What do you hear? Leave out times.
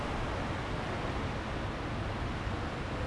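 Small waves breaking and washing up a sandy beach, heard as a steady rush, with a low rumble of wind on the microphone.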